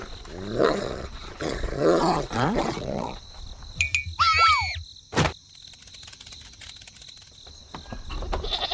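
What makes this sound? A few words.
livestock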